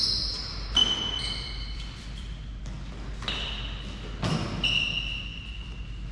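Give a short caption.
Basketball game on an indoor court: the ball bouncing off the floor again and again, with frequent short, high sneaker squeaks, over a steady low hum.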